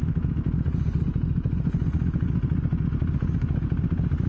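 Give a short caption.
Motorcycle engine running under way, heard from the rider's helmet over a steady low rumble.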